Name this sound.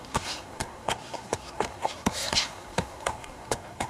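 computer mouse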